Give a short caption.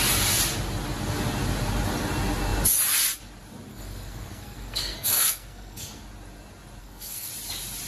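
Multi-spindle CNC drilling machine running with flood coolant spraying onto a watch case.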